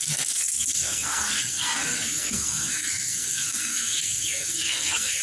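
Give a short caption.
Wooden spoon stirring and scraping dry split lentils, dried red chilli and whole spices around a steel pan, with clicks and rattles of the grains against the metal.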